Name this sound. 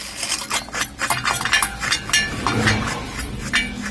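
swage block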